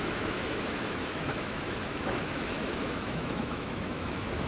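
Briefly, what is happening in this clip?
Steady wash of sea and wind noise at a harbour breakwater, with wind rumbling on the microphone.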